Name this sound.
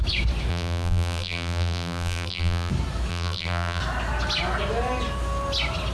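bird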